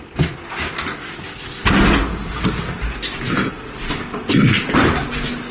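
A door bangs once, sharply and loudly, about two seconds in, followed by a couple of quieter knocks or creaks around five seconds in as someone moves through the doorway.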